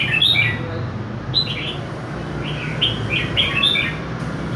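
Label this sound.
bulbul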